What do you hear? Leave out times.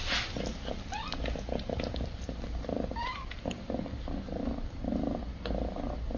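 British Shorthair cat purring steadily.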